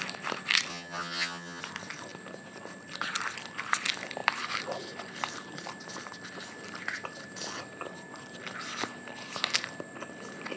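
A man biting and chewing raw jamun leaves close to a clip-on microphone: crisp crunching and crackling bites, coming in clusters near the start, around three seconds in, and again near the end.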